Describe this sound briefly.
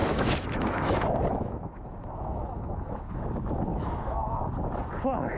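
A windsurfing crash heard through an action camera.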